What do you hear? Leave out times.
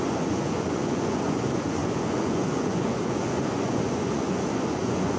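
Fast-flowing river rushing over rocks in white-water rapids: a loud, steady rush of water.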